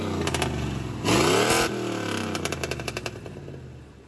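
A pickup truck's engine revving hard twice, the pitch climbing and falling each time, with runs of rapid clicking crackle between the revs. The engine sound then fades away.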